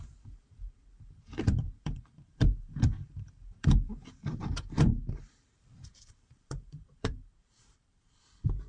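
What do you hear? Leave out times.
Plastic clicks, knocks and rustling as the interior dome light's plastic lens is worked back into its roof housing.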